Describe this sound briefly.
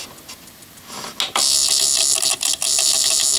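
Yamaha DVD-E600 DVD player's disc drive mechanism making its fault noise while failing to read the disc.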